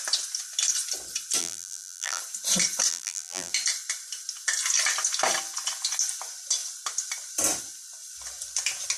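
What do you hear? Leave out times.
Egg-dipped fish pieces frying in plenty of hot vegetable oil, a steady sizzle, with repeated clicks and clinks of metal tongs against the bowl and pan as pieces are dipped and laid in.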